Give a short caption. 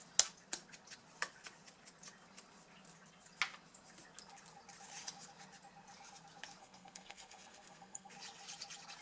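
Paper-crafting handling sounds on a cutting mat.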